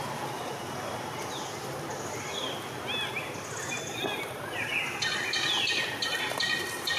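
Birds chirping over steady outdoor background noise: a few short arching chirps about two and a half seconds in, then a quick run of repeated high notes from about four and a half seconds in.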